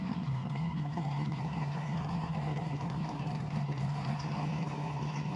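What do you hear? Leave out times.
Car engine running steadily.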